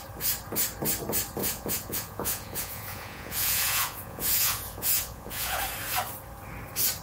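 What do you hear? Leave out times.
Felt-tip marker rubbing back and forth on paper as an area is colored in.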